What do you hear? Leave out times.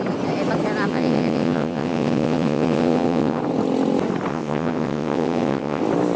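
Honda ADV 160 scooter's single-cylinder engine running at low speed in traffic, under steady wind noise on the microphone.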